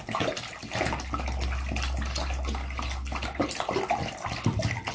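Water glugging out of an upside-down 1-liter plastic bottle and splashing into a plastic tub of water, in irregular gulps as air bubbles up through the narrow neck against the outflow, which slows the emptying.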